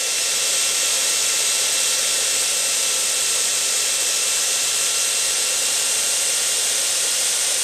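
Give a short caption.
Homemade turbocharger-based turbojet engine running on propane: a steady rushing roar with a high turbine whine that slowly rises in pitch.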